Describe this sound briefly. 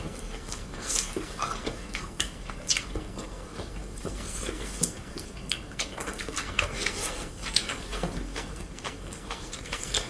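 Close-up eating sounds of two people eating rice and mushrooms by hand: irregular soft clicks of chewing and lip smacking, mixed with fingers working the food against the plates.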